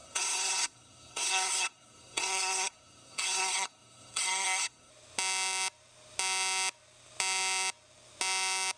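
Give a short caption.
Everlast 210EXT TIG welder's arc on aluminum sheet, run in pulse mode.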